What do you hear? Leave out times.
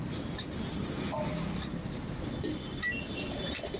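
Steel ladle clanking and scraping against an iron wok while noodles are stir-fried: irregular metal knocks, some of them ringing briefly, over steady background noise.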